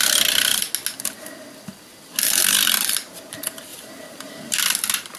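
Stampin' Up Snail adhesive tape runner drawn across paper in three strokes of about a second each, laying down adhesive, with a few clicks near the end.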